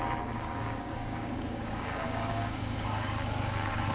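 Motorcycle engine running as the bike rides past on the road, with the engine hum growing louder near the end.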